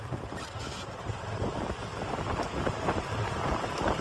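Wind buffeting the microphone of a camera riding in a moving open golf cart, over a low, uneven rumble from the cart on the road.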